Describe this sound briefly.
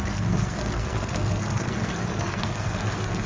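Low steady hum in a kitchen.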